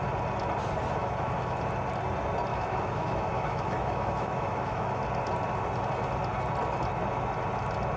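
Seoul SUC 35W rebar cutter running without a load: its electric motor, flywheel and gear train turning and the cutting blade cycling in the empty jaw, a steady mechanical hum.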